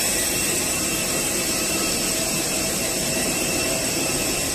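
Jet aircraft turbine running steadily on the apron: a loud constant rush of noise with steady high whining tones.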